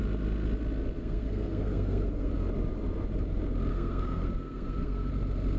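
BMW R 1300 GS boxer-twin engine running at a steady cruise in fifth gear on a wet road, with wind and tyre noise and a thin steady whine above the engine note.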